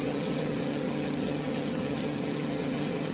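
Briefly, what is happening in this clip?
Forage chopper running at a steady pitch while chopping grass for silage.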